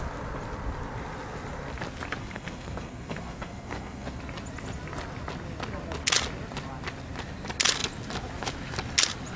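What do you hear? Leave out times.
Steady outdoor noise as runners pass on a paved road, broken by about a dozen sharp, irregular snaps that are the loudest sounds.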